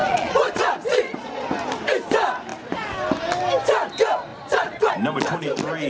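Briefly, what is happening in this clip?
A cheer squad yelling and whooping together, many voices at once.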